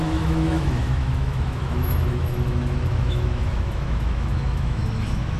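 Steady road-traffic noise with a heavy wind rumble on the microphone of a moving bicycle. An engine hum from a passing vehicle fades out a little over half a second in.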